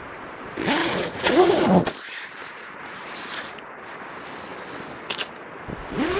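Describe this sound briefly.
Zip on the door of a Tarptent Scarp tent being pulled open in three separate runs.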